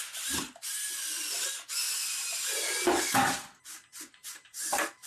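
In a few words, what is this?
toy car motor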